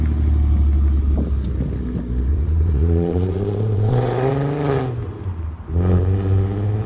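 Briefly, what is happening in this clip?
VW Golf R32's 3.2-litre VR6 engine through a non-resonated Milltek exhaust.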